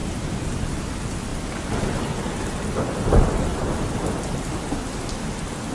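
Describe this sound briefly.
Thunderstorm: steady rain with thunder.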